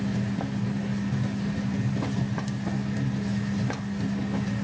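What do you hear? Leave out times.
Steady low machine hum, with light scrapes and taps of a wooden spoon stirring cooked glutinous rice in a frying pan.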